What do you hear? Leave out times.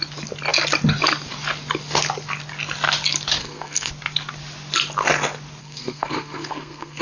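Close-miked chewing and biting of chocolate candy bars and cake.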